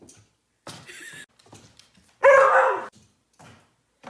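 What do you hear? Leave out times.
A dog barking several times.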